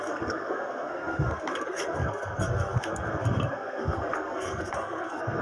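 A homemade paper blind bag being cut and handled: paper rustling with dull handling bumps and a few faint clicks, over a steady background hiss.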